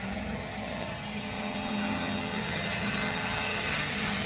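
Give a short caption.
Motorized hang glider (microlight trike) engine and propeller idling.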